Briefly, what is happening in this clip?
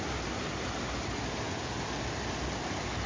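Steady flowing of a small woodland brook's water, an even noise that holds level throughout.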